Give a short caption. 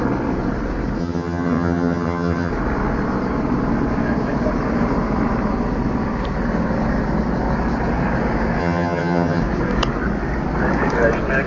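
Car engine running with a steady low hum and road and cabin noise, heard from inside the car.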